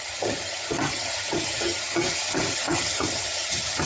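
Diced onions sizzling gently in lard in a frying pan as they sweat down, with a wooden spoon stirring them and knocking against the pan about a dozen times at an uneven pace, loudest about a second in.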